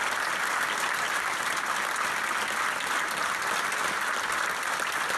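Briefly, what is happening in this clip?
A large group of people clapping: steady, sustained applause with no let-up.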